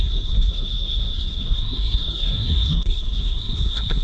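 Insects, crickets or the like, keeping up a steady, even high-pitched drone, faint over a low rumble, with a few soft clicks near the end.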